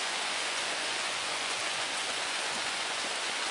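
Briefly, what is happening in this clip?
Heavy rain pouring steadily: a loud, even hiss of rain falling on foliage and grass.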